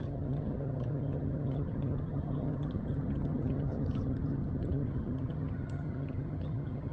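A steady low rumble with a faint hum under it, and scattered faint light clicks as a baby macaque chews banana.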